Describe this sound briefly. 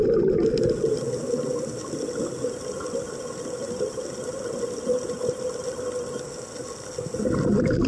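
A scuba diver's breathing underwater: exhaled bubbles from the regulator rumbling past the camera in long, muffled bursts, with quieter gaps between breaths.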